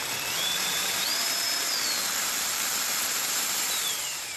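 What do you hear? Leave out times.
Cordless drill spinning a freshly greased 3D-printed ABS bearing with nylon balls on a socket. The motor whine rises in pitch as the trigger is squeezed and falls back as it is eased off, over three runs.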